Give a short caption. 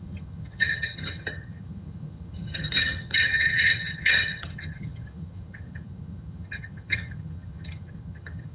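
Small metal handle parts clinking and tapping against a tempered glass pot lid while the lid handle is fitted and fastened. The clinks come in bursts.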